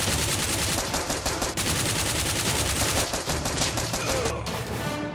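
Rapid automatic gunfire, shots following one another in a dense, unbroken stream.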